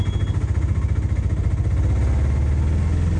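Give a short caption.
A car's engine running with a steady low rumble.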